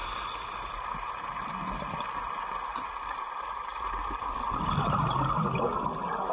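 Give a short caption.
Scuba diver breathing through a regulator underwater, heard through the camera housing.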